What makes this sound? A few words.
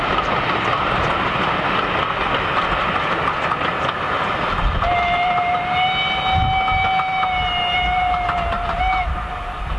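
steam train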